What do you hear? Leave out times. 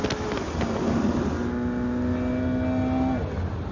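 Turbocharged Audi TT RS five-cylinder engine pulling hard in a highway roll race, heard from inside the cabin over road and wind noise.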